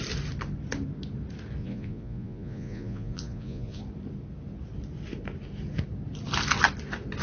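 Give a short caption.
Clear plastic packaging sleeves on makeup brushes crinkling and rustling as gloved hands handle them, in a series of short bursts with quiet gaps between.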